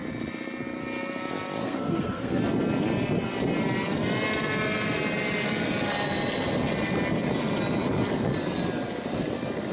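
Radio-controlled model aeroplane's motor and propeller, growing louder as the plane comes in low to land and rolls past, its pitch sliding around the loudest point before easing off a little near the end.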